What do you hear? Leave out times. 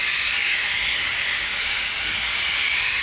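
Flawless Legs battery-powered hair remover running against the skin of a leg, a steady high whirring buzz.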